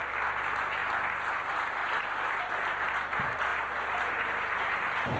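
Audience applauding: a dense, steady wash of clapping. Near the end a low hum comes in underneath.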